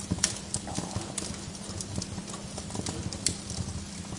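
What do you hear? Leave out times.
Logs burning in an open fireplace: irregular crackles and sharp pops over a low rumble from the flames.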